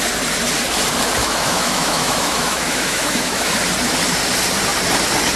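Shallow mountain stream running over rocks: a steady, even wash of flowing water.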